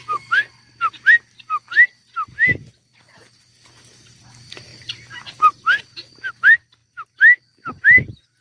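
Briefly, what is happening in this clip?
A flock of helmeted guineafowl calling.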